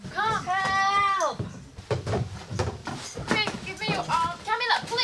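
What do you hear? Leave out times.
Teenage voices letting out high-pitched wordless cries and squeals, several in a row.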